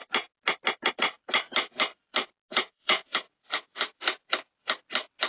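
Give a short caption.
Kitchen knife chopping green papaya on a cutting board.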